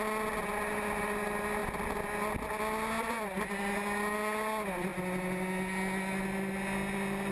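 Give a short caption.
Racing motorcycle engine heard from on board, held at steady high revs.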